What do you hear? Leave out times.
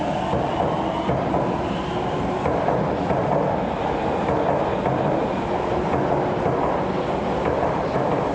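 Osaka Metro 10 series subway train pulling out of the station past the platform.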